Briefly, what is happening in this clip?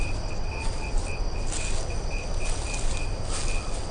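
Night insect chorus: crickets chirping in a steady, even rhythm over a continuous high insect trill. Irregular soft ticking and a low rumble run underneath, and a few faint short calls come through now and then.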